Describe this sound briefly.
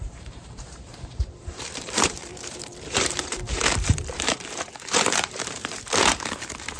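Plastic wrap crinkling and tearing as it is pulled and cut off a package.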